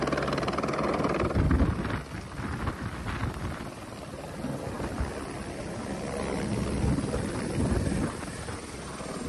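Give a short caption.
A helicopter running close by on the snow: a steady, loud rotor beat with rushing rotor wash.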